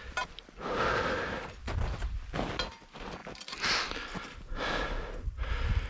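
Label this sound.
breathing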